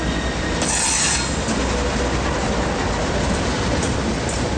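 Diesel freight locomotives rolling past close by: a steady low engine and wheel rumble, with a brief high hiss about a second in and a few sharp clicks near the end.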